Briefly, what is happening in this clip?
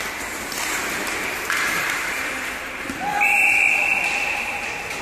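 Ice hockey game heard from the stands: rink noise with shouting voices and a few sharp knocks of sticks and puck.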